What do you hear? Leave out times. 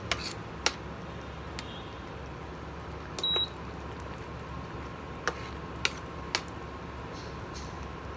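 Tomato-and-bean sauce simmering in a stainless steel frying pan while a metal spoon stirs it, clicking and scraping against the pan.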